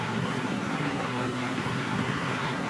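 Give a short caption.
Beagle Pup 150's four-cylinder Lycoming piston engine and propeller heard from inside the cabin in flight: a loud, steady drone with small shifts in pitch, over a rushing noise.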